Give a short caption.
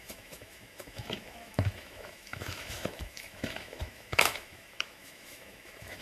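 Hand squeezing and mixing a thick mashed-plantain batter in a bowl: irregular soft squelches and knocks.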